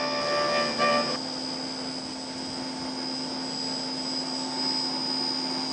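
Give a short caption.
CNC vertical milling machine running a porting program on a throttle body: steady high spindle whine over the hiss of the coolant spray.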